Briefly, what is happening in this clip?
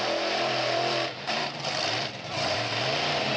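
Monster truck engine running hard at high revs while the Virginia Giant truck spins in the dirt, its pitch wavering up and down.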